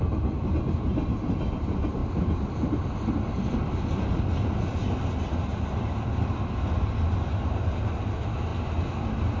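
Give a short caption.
Freight train cars rolling past, their steel wheels running on the rails in a loud, steady noise.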